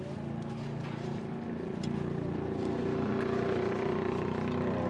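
A motor engine running steadily with a low, even hum that grows a little louder about one and a half seconds in.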